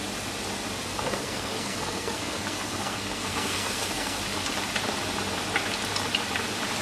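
Flour-coated chicken wings frying in hot oil in a pan: a steady bubbling sizzle with scattered sharp pops and crackles, a little busier in the second half as more pieces go in.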